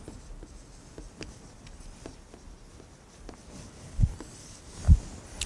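Dry-erase marker writing on a whiteboard in faint, scattered short strokes, with two low thumps near the end.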